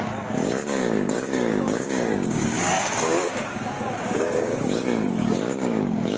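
Motocross dirt bike engines revving up and down over and over, each climb and drop in pitch lasting about half a second, with more than one bike heard at once.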